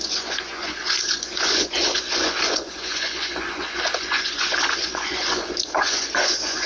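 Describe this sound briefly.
Bible pages being leafed through: a steady crackly rustle of thin paper with many small sharp flicks and clicks, as a passage is looked up.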